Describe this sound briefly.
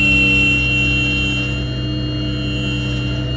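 Radio-controlled Hitachi 870 scale excavator working.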